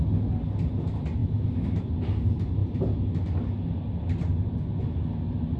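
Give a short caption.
Intercity train running at speed, heard from inside a passenger coach: a steady low rumble of wheels on rail. Scattered light clicks run through it.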